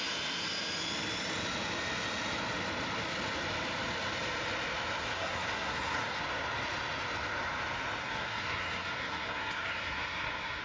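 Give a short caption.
Boeing 747-400's four turbofan engines at takeoff power.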